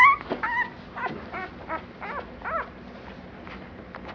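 A newborn puppy whimpering: about six short, high, wavering cries in quick succession over the first three seconds.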